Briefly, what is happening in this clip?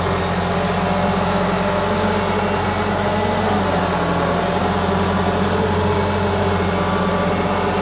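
Massey Ferguson 385 tractor's diesel engine running steadily as it pulls a heavily overloaded sugarcane trolley.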